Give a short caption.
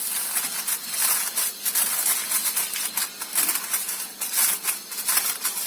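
Aluminium foil crinkling and crackling in irregular bursts as hands press and crimp it down around the rim of a round steel tin, sealing the tin for steaming.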